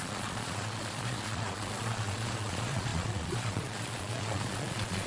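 Tour boat's motor running steadily: a low, even hum with a rushing hiss of water and wind over it.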